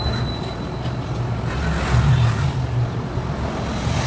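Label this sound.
background rumble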